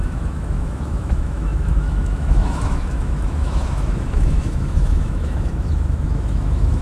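Steady low rumble of a car's engine and tyres heard from inside the moving car, with wind noise on the microphone.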